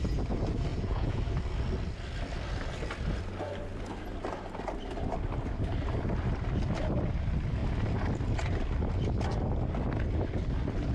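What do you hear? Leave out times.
Wind buffeting the microphone of a camera riding on a mountain bike at speed, with the bike rattling and knocking over bumps on the trail.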